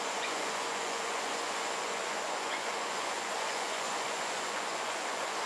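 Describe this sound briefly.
Steady forest ambience: an even hiss with a thin, steady high-pitched insect tone, and a couple of faint ticks.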